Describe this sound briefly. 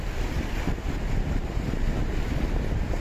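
Strong wind buffeting the microphone, a loud, gusty low rumble.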